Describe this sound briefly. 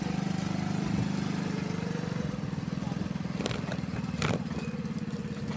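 A vehicle ridden along a road.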